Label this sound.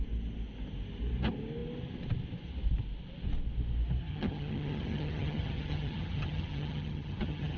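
car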